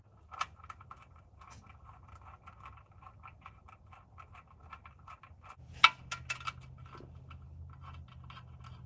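Small metallic clicks, taps and scrapes from hands working at the shift solenoids' clips and bolts on an exposed automatic transmission valve body, with one sharper click about five and a half seconds in. A faint steady hum sets in around the same point.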